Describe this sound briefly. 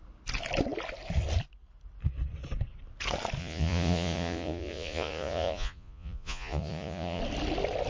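Action camera plunged into the sea beside a moving boat.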